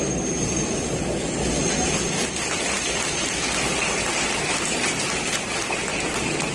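Large stadium crowd applauding, a dense wash of clapping whose individual claps grow more distinct after a couple of seconds.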